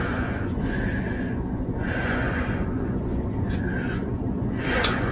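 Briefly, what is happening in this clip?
A young boy taking deep, audible breaths in and out, cooling down after exercise.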